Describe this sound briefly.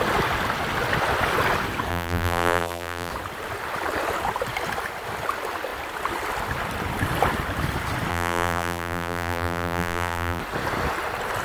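Wind buffeting the microphone over the wash of small waves at the shoreline, an uneven rushing noise with a low rumble.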